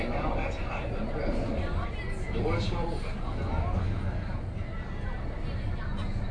Shanghai, China - Line 10 (Shanghai Metro)
from East Nanjing Road Station to Youdian Xincun Station, Binaural recording, Zoom H6+ Soundman OKM II
23 November 2013, 19:01